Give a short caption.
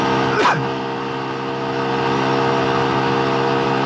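Yamaha YBR 125G's single-cylinder four-stroke engine running steadily at cruising speed, over a hiss of wind and road noise.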